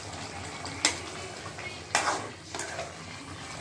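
Chicken pieces sizzling in a metal kadai while a steel spatula stirs them, scraping and knocking against the pan a few times: about a second in, around two seconds in and near the end.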